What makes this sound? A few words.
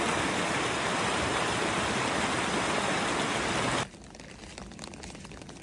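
stream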